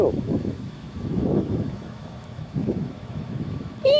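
A person's voice: a short 'oh' and a few low, murmured sounds, with light wind noise on the microphone.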